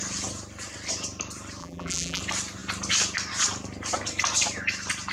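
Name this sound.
monkeys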